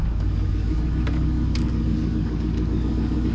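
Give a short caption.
Ford 5.0 EFI V8 running steadily at low revs.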